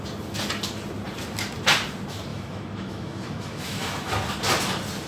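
Plastic bags and packets rustling as they are handled, with a few short sharp clacks; the loudest comes about one and a half seconds in.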